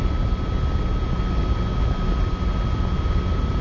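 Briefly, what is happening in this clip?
MyTwinDream FPV plane's twin electric motors and propellers whining at a steady cruising throttle, heard from the onboard GoPro under a heavy rumble of wind on its microphone. The motor pitch holds almost level throughout.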